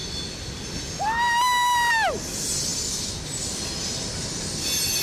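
Freight trains rolling past a grade crossing: the steady rumble and rattle of coal hopper cars passing close by. About a second in, a loud high-pitched squeal lasts about a second and then drops away.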